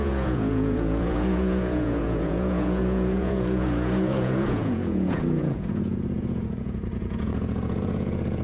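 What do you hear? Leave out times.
Polaris RZR Turbo side-by-side engine running under load while driven off-road, its pitch climbing and falling again and again as the throttle is opened and eased off.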